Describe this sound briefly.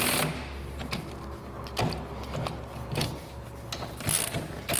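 A power driver turning the scissor jack's screw to raise the scooter's frame off the engine.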